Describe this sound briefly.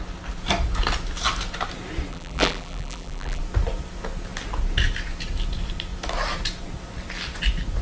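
Hands opening trading-card packaging: irregular small clicks, taps and rustles of cardboard boxes and a foil wrapper being handled and pulled open.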